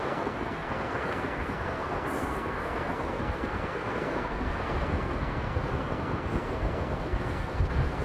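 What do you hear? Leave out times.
GO Transit bilevel commuter train passing close by at speed: a steady rush of steel wheels on rail with some clickety-clack.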